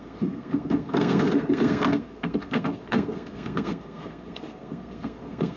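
Cordless drill run in short bursts to drive screws up into a fibreglass hatch cover, with a few sharp knocks between the runs.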